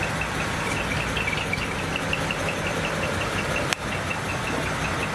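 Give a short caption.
Large truck diesel engine idling.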